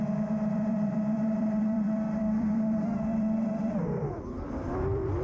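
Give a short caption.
FPV quadcopter's brushless motors whining at steady throttle.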